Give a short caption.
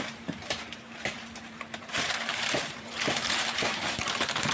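Dry nipa palm fronds and stalks crackling and snapping as they are pushed aside and handled.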